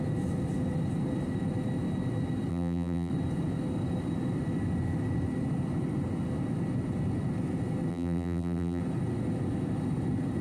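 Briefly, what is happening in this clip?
Steady, loud airliner noise from an Airbus A321 in flight with its CFM56 jet engines running: a constant rushing rumble with a few thin steady tones over it.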